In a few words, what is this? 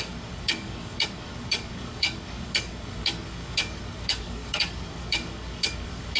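ticking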